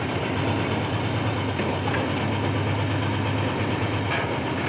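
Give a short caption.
Old backhoe's engine running steadily, heard from the operator's cab, its low hum swelling and easing in stretches as the boom and bucket are worked.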